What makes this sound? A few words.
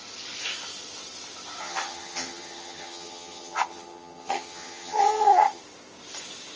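baby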